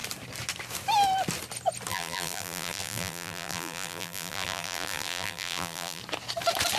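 German Shepherd puppies whimpering in short high squeaks, with a quick run of squeaks near the end. A few sharp clicks or knocks are mixed in, the loudest about a third of the way through.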